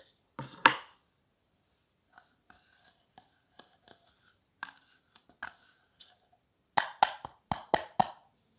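A small plastic jar of foam beads being handled and tipped over slime: scattered light clicks and rattles of beads and plastic, with a quick run of sharper taps a little past the middle.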